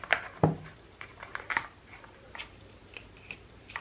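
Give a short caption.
Hands handling iPhone 12 packaging: scattered faint clicks, taps and crinkles of the paper screen wrap and cardboard inserts.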